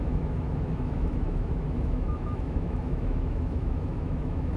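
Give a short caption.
Steady engine and tyre noise of a 1-ton truck cruising at highway speed, heard from inside the cab.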